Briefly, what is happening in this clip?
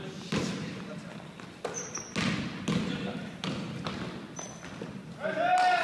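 Indoor basketball game sounds: a basketball bouncing on a hardwood court, repeated sharp thuds from the ball and feet, and brief high squeaks from sneakers. Players shout to each other throughout.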